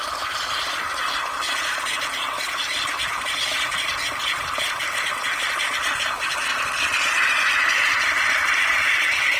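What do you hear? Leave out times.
Cast-iron toilet cistern refilling through its W & J Lawley high-pressure brass float valve, with a steady hiss and splash of water jetting into the tank.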